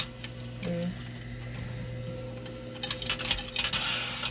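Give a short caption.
Quarters clinking and clattering in a coin pusher arcade machine.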